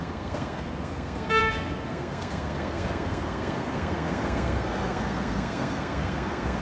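A single short car horn beep about one and a half seconds in, over a steady low rumble of street traffic.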